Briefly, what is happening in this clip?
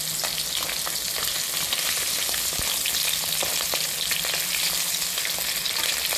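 Fish pieces shallow-frying in hot oil in an aluminium kadai: a steady sizzle full of small crackling pops. A metal spatula turns and scrapes the pieces against the pan.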